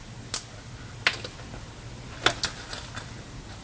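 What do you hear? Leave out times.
Handling of paper-craft pieces on a work table: scattered light taps and clicks.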